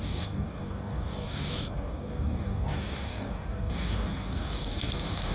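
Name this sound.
petting cat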